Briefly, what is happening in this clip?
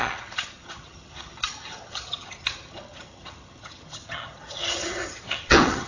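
Close-up eating sounds of a person chewing saucy seafood.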